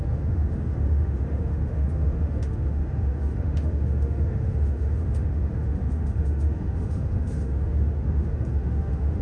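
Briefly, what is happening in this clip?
Steady engine and airflow roar heard inside a jet airliner's cabin on final approach: a deep, even rumble with a faint steady high tone above it.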